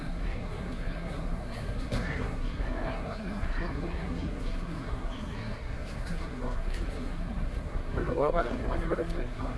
Taipei Main Station, Taiwan - waiting areas
Taiwan High Speed Rail, waiting areas, Sony PCM D50 + Soundman OKM II